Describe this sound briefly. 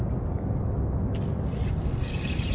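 Steady low wind rumble on an action-camera microphone over open water, with a few faint clicks.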